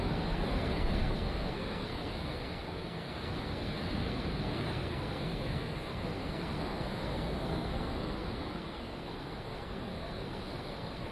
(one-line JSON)
{"title": "龜灣鼻, Lüdao Township - sound of the waves", "date": "2014-10-31 10:12:00", "description": "On the coast, sound of the waves", "latitude": "22.64", "longitude": "121.49", "altitude": "11", "timezone": "Asia/Taipei"}